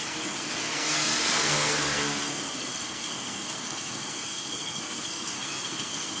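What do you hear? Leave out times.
Compressed-air spray gun hissing steadily while spraying white epoxy primer.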